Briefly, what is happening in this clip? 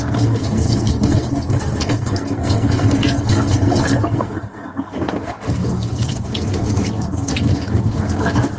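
Kitchen tap running into a stainless steel sink, the stream splashing over a piece of dried beef turned in the hands as it is rinsed.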